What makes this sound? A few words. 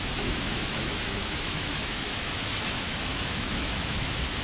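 room tone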